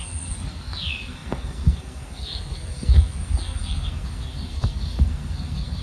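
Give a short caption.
A bird calling.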